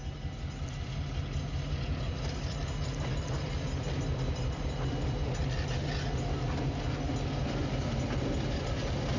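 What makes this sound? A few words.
diesel train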